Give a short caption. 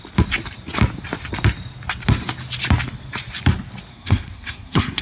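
Basketball dribbled on a concrete court.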